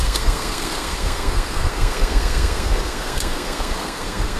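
Creek water rushing steadily, with wind buffeting the microphone as a fluctuating low rumble. Two brief sharp clicks, one just after the start and one about three and a half seconds in.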